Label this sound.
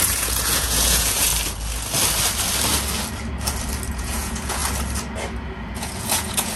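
aluminium foil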